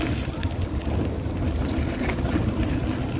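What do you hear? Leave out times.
Outdoor city street ambience: a steady low rumble with a lighter hiss above it and scattered small clicks and knocks.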